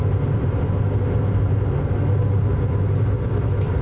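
A loud, steady low drone of a running motor or fan, unchanging throughout.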